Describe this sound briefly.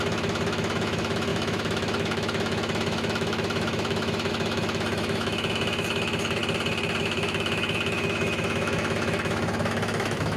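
Engine running steadily in several spliced stretches.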